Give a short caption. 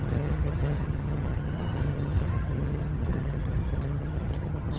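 Wind buffeting the microphone, a steady low rumble.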